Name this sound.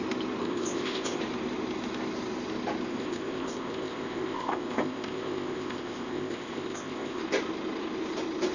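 bus engine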